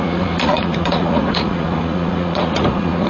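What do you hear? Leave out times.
Large channel-lock pliers working the steel trigger dog of a Duke dog-proof trap as it is squeezed closed: scattered light metal clicks and taps, over a steady low hum.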